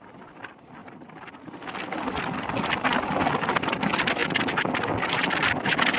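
Wind buffeting a microphone held out of a moving passenger train's window, over the running noise of the train. The wind rises sharply to a loud, crackling roar a little over one and a half seconds in and stays there.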